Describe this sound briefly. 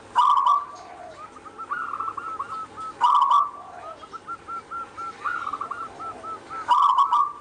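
Zebra dove (perkutut) singing.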